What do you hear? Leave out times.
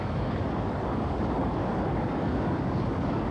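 Steady rushing roar of a blowing-out oil-field well, the jet from the wellhead mixed with the spray of high-volume water cannons cooling it.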